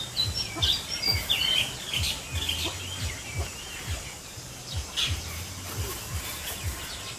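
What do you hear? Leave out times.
Chickens clucking in short, scattered calls mixed with small birds chirping.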